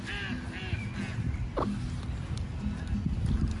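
Ducks calling faintly: a few short calls in the first second or so, over a low rumble.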